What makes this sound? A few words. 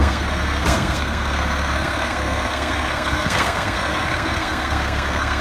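garbage truck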